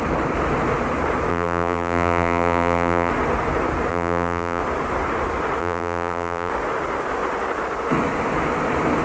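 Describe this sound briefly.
Death-industrial drone from a 1996 cassette master: a dense, steady wall of low hum and noise.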